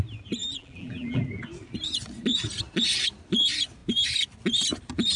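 Young pigeon squab giving a string of short, high squeaks, sparse at first and then about two a second from about one and a half seconds in, while it is being stroked.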